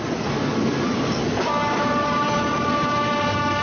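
Train running noise heard from a carriage window, then about one and a half seconds in the locomotive's horn sounds one long, steady blast of several notes together. It is a warning to road traffic at level crossings whose barriers are not working.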